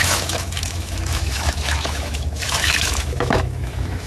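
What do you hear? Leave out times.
Diluted root-stimulant solution poured from a small can onto the soil of potted saplings, several separate pours that splash and trickle into the mulch, with a few sharp knocks from handling the can.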